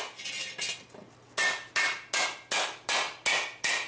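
Hammer blows on the rim of a steel frying-pan blank held in tongs on a wooden stump, each strike ringing briefly with a metallic tone. After a break of about half a second, just over a second in, the blows come steadily at two to three a second. The smith is upsetting the hot rim to shrink it so the bottom can be flattened without waves.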